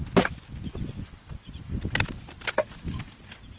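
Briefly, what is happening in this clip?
Irregular knocks, cracks and clatter of wooden framing boards and debris being pried and pulled out of a collapsed camper frame.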